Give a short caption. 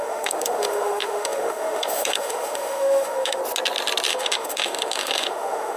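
Scattered sharp clicks and light scraping from hands working with tools and small engine parts.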